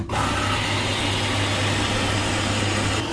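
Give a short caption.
Front-loading washing machine taking in water.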